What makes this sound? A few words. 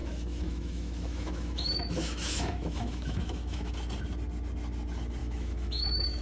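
scrubbing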